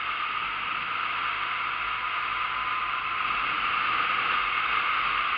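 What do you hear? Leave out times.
Honda Nighthawk 250 motorcycle riding steadily along a road.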